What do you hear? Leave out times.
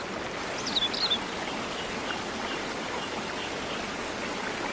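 Birds chirping a few times.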